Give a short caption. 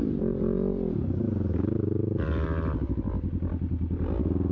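Quad bike engine revving hard under load on a sand hill climb, its pitch rising and falling repeatedly as the throttle is worked, dipping briefly several times.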